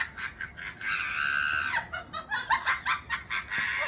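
Rapid, high-pitched laughter, broken by a held shriek about a second long shortly after the start.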